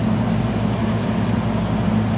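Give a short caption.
Window air conditioner running: a steady low hum from its compressor and fan under an even rush of air.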